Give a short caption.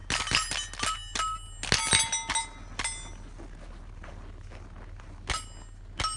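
Rifle shots fired in quick strings, with steel plate targets ringing in short bell-like tones as they are hit.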